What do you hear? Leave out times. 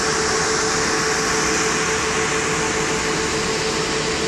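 Steady fan-like whir and hiss with a constant hum tone, from a parked stretch Hummer H2 limousine left running.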